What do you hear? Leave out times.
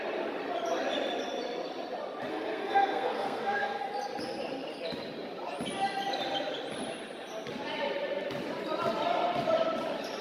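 A basketball being dribbled and bounced on an indoor court during live play, echoing in a large hall, under continual shouting voices of players and spectators.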